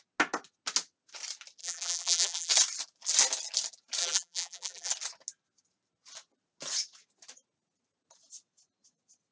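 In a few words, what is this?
card pack wrapper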